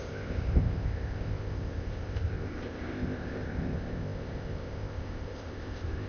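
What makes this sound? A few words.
bus engine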